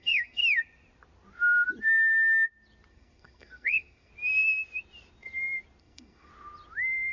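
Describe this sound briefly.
A woman whistling bird-like calls by mouth: runs of quick down-slurred notes and long held notes that step up and down in pitch. Warbling trills come late on, and it ends with another run of quick down-slurred notes.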